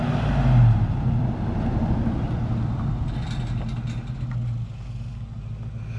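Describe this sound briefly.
Pickup truck engine running as it tows a utility trailer.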